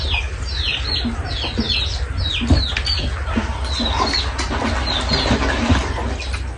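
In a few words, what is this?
bird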